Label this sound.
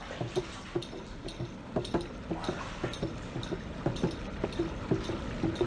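water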